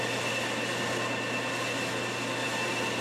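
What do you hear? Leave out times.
Bridgeport milling machine's spindle running steadily, turning an aluminium workpiece against a tool bit held in the vise, with a constant hum and high whine.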